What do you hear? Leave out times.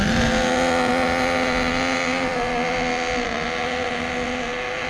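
Small single-cylinder two-stroke nitro glow engine of an O.S.-powered RC buggy running at a steady, moderate throttle during break-in on a slightly leaned mixture.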